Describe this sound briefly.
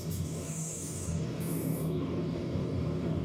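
Industrial noise from a homemade noise rack of effects pedals: a loud, steady low drone.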